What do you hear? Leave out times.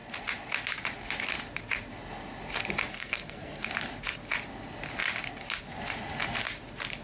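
A Moyu YS3 M 3x3 speedcube being turned rapidly by hand, its plastic pieces clicking and clacking in quick runs with a few short pauses. The cube is freshly lubricated and working in.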